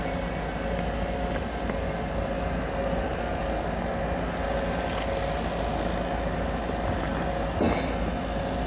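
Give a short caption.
Hellenic Railways class 120 electric locomotive hauling a train of tank wagons at slow speed, a steady electric hum with a few steady whining tones.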